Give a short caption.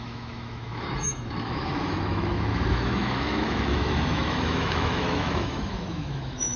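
Mack LEU garbage truck's engine idling steadily.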